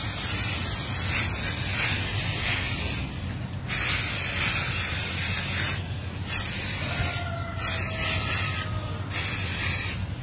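Rust-Oleum aerosol spray can spraying primer, hissing in bursts: one long spray stops about three seconds in, then four shorter sprays of one to two seconds each follow with short pauses between.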